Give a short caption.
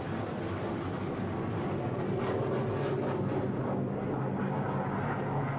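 Loud engine noise of aircraft passing overhead.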